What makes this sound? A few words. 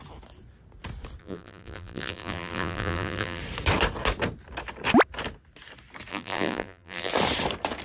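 packaging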